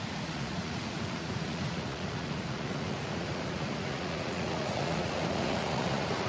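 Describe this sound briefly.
Heavy ocean surf breaking and washing up a sandy beach in a continuous rushing roar that swells as bigger waves come in, with wind on the microphone.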